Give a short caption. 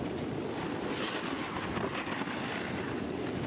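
Loud, steady rush of wind buffeting a camcorder microphone while riding downhill on a snowboard, mixed with the scrape of snowboard edges over packed snow, which swells briefly now and then.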